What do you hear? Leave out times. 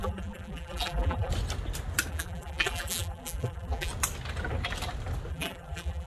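Irregular clicks and knocks from a wooden ladder creaking and knocking under a climber's steps.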